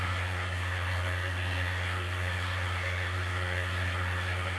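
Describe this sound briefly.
A steady low hum with a faint hiss behind it, unchanging, with no other sound on top.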